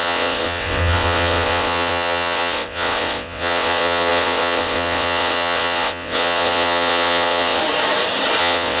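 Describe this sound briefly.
Turning gouge cutting into spinning wood on a lathe.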